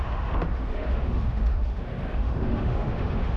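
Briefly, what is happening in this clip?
Wind buffeting a GoPro's microphone during a cyclocross race ride, a steady low rumble with frequent rattles and knocks from the bike on rough ground.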